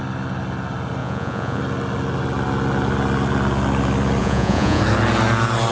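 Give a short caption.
Paramotor engine and propeller running, growing steadily louder as the aircraft approaches.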